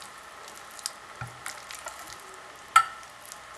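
Hands rolling a raw pork loin coated in red chile sauce in a ceramic baking dish: soft wet squishing of meat and sauce with scattered small clicks, and one sharp click about two and a half seconds in.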